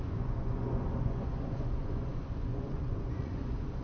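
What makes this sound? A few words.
ambient noise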